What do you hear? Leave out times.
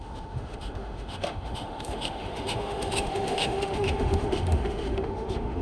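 Large-scale garden model train passing close by, a wheel squealing with a steady high whine over the rolling of its wheels and irregular clicks on the track. It grows louder as the train nears.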